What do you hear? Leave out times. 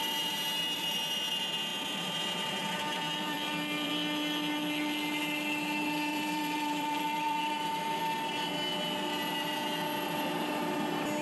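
CNC router spindle running and milling a circular groove into a wooden board: a steady whine over the rasp of the cutting.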